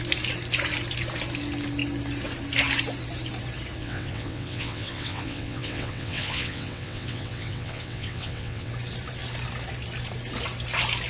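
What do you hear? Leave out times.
Jindo dogs eating from bowls on a feeding stand.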